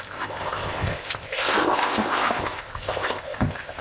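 Kayak paddle strokes splashing in the water, the loudest swish about two seconds in, with a short knock about three and a half seconds in.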